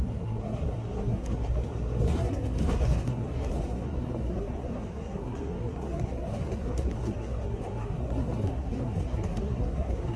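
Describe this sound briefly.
Scania Omnilink city bus driving, heard from the driver's cab: a steady engine and tyre rumble.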